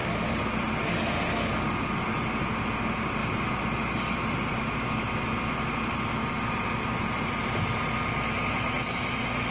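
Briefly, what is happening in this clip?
Tow truck engine running steadily, with a few short air hisses and knocks along the way.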